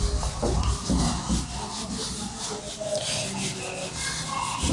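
A handheld duster rubbing across a whiteboard in repeated strokes, wiping off marker writing.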